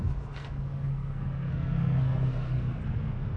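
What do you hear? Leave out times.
New Holland T7.210 tractor's 6.7-litre six-cylinder diesel engine running with a steady low hum.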